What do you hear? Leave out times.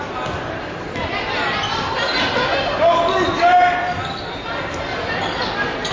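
Basketball dribbled and bouncing on a hardwood gym floor during play, with players' and spectators' voices and shouts echoing in the gym throughout.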